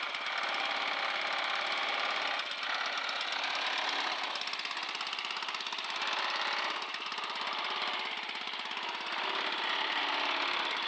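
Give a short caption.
Small gasoline engine of a miniature Tin Lizzie (Model T-style) car idling, a rapid, steady chugging that dips slightly in loudness a few times.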